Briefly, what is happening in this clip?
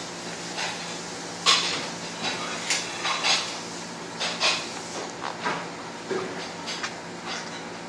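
Kitchen utensil clinking and scraping against dishware in irregular short knocks while chicken is mixed with its spice-and-yogurt marinade.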